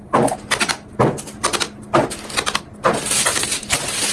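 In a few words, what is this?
taps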